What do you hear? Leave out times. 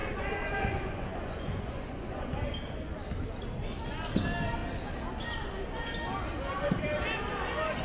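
A basketball dribbled on a hardwood gym floor, repeated knocks, over the continuous chatter of a crowd of spectators echoing in the gym.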